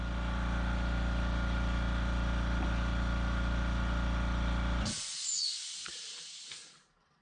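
A machine runs with a steady, deep hum and stops suddenly about four and a half seconds in. A short hiss follows, then a few faint clicks.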